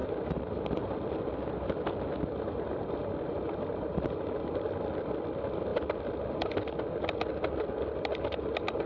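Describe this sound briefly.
Steady wind rush and road-tyre noise on a handlebar-mounted camera of a road bike travelling at about 30 mph, with scattered faint ticks.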